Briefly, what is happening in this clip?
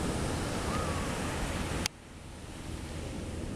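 Ocean surf breaking and rushing against the base of a sea cliff, with wind buffeting the microphone.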